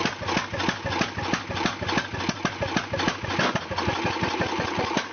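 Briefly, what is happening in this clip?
Antique Bessemer single-cylinder vertical gas engine starting and running.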